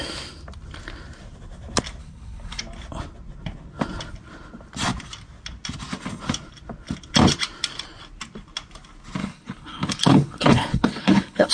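Irregular clicks, clinks and scrapes of a socket wrench on an extension and swivel being worked against metal deep in an engine bay, loosening a tight E8 Torx bolt on the oil drip pan. A sharper knock comes about six and a half seconds in, and a flurry of clicks near the end.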